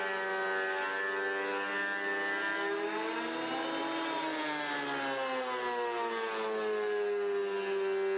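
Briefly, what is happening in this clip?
Jointer cutterhead planing the weathered surface off a thick beam.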